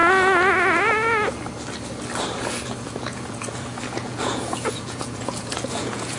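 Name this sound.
dog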